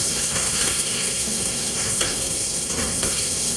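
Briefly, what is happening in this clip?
Food sizzling as it fries in a pan on a gas hob, stirred with a plastic spatula that scrapes and clicks against the pan. The sizzle is steady.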